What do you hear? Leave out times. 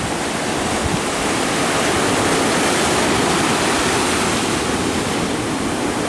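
Sea surf breaking and washing up the sand and rocks at the shoreline.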